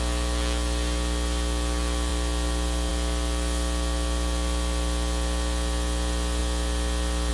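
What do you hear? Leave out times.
Steady electrical mains hum on the audio feed: a low buzz with a stack of even overtones, unchanging throughout.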